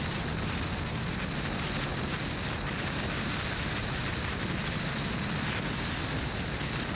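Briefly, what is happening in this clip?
Steady wind rush buffeting an action camera's microphone on a moving motorcycle at road speed, with a deep rumble of engine and road noise under it.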